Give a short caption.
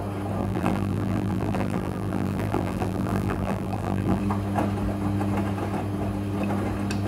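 Midea front-loading washing machine running a wash, its drum motor humming steadily as the drum tumbles a load of wet clothes, with irregular knocks from the load.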